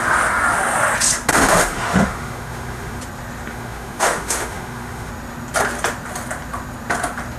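Skateboard wheels rolling across a carpeted floor, then several loud clacks of the board hitting the floor about one and a half seconds in. Lighter scattered knocks and taps of the board follow.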